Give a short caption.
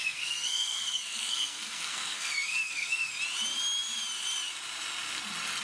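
Electric drill spinning a bit inside the cylinder of a Yamaha R1Z250 two-stroke engine, cleaning the seized cylinder. Its whine swoops up and down again and again as the speed changes.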